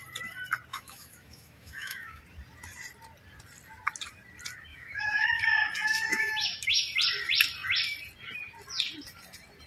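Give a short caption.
Birds chirping.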